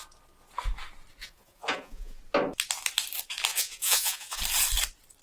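A chamomile tea-bag sachet being torn open and crinkled by hand, with a long rustling tear starting about two and a half seconds in. Short handling noises come before it.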